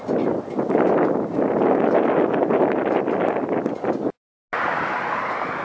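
Wind buffeting the microphone, a rushing noise that rises and falls in gusts. It cuts out to silence for about half a second just past four seconds in, then resumes as a steadier rush.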